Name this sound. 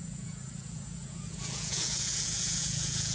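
vehicle engine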